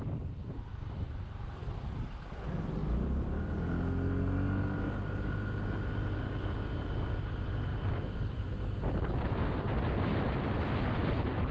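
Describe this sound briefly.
Wind buffeting a helmet-mounted camera's microphone while riding a Yamaha Mio Gravis scooter, with the scooter's engine humming underneath.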